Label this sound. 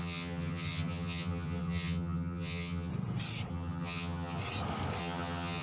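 spray can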